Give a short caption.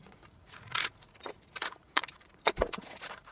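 Metal bolts and washers clinking and wood knocking as rollers are fitted by hand onto a plywood belt sander frame. It comes as a run of irregular clicks and clatters.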